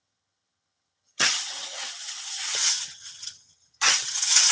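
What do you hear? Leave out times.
Two sudden bursts of crashing, crackling dry palm fronds and leaves.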